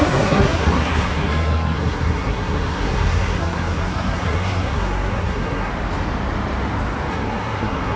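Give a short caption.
Urban road traffic.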